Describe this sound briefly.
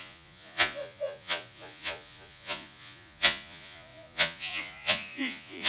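A butcher's cleaver chopping through the breastbone and ribs of a pig carcass: about a dozen sharp chopping strikes at irregular intervals.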